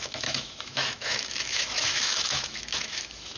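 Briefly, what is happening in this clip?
Tissue paper crinkling and rustling in irregular bursts as it is handled and cut on a sliding paper trimmer.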